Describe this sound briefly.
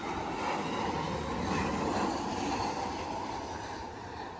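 Light rail vehicle running, heard from inside the passenger car.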